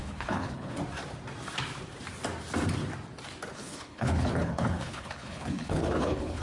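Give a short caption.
Skateboards being handled on the deck of a plywood mini ramp: a run of knocks and thuds with a short room echo.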